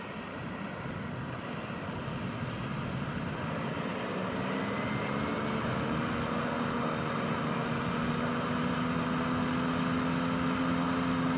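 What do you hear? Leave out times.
Turbine-powered Vario scale model helicopter spooling up.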